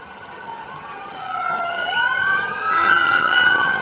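Emergency vehicle sirens wailing, two or more at once, each sliding slowly up and down in pitch and overlapping. They grow louder about one and a half seconds in.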